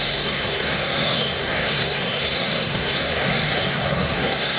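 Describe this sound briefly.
Medevac helicopter running on the ground with its main rotor turning ahead of takeoff.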